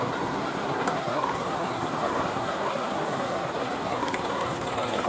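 Steady rushing noise of a motor fishing boat under way: its engine running under a wash of water churned along the hull.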